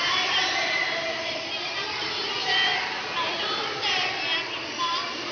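A crowd of children shouting and cheering at once, many high voices overlapping in a continuous din.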